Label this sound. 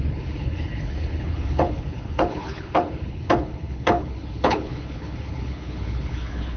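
knocking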